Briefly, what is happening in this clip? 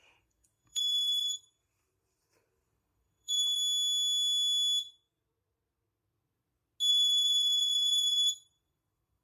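Alarm buzzer on a Raspberry Pi Pico DS1307 real-time-clock board going off.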